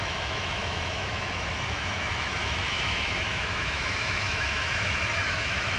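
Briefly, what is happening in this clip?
Boeing 737 jet engines running at taxi power: a steady whine and hiss over a low rumble as the airliner taxis.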